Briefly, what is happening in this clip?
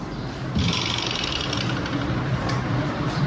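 A dog eating dry kibble from a steel bowl.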